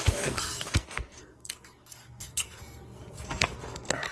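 Scattered clicks and knocks from handling the plastic sleeve of a freeze pop while trying to get it open, with a sharp knock at the start and another about a second in.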